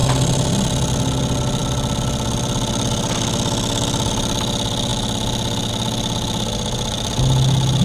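Small model Stirling engine running steadily on a tealight's heat, its flywheel and linkage making a rapid, even mechanical ticking.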